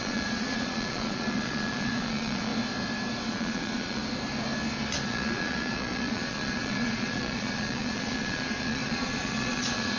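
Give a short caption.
Steam locomotive No. 148, built by the American Locomotive Company in 1920, standing under steam.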